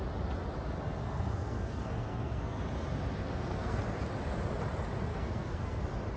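Steady outdoor street noise: traffic on a busy road, a constant heavy low rumble.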